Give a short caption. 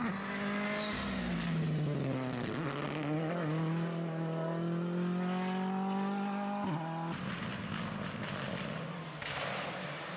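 Turbocharged four-cylinder rally cars on a special stage: a Ford Fiesta R5.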